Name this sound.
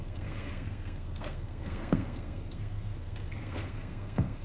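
dripping water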